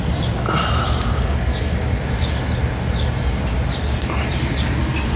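Small bird chirping, short high chirps repeated about twice a second, over a steady low rumble. A single sharp click about four seconds in.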